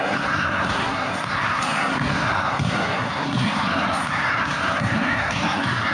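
A basketball dribbled repeatedly on a hard indoor court, over a steady background noise.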